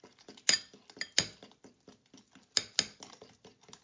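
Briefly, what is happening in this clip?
Two metal forks stirring pancake batter in a bowl, clinking against the bowl's sides in irregular knocks.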